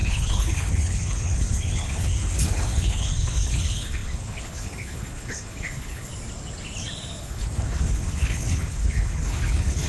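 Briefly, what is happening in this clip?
Several birds calling in short chirps.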